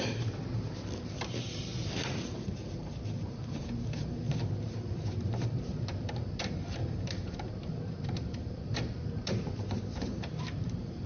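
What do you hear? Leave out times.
Screwdriver working screws out of a Kyocera TASKalfa copier's fuser unit: scattered light clicks and metal scrapes.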